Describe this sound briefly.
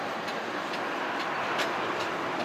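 Boeing 717-200 jet rolling out on the runway after landing, its Rolls-Royce BR715 turbofans giving a steady rushing noise.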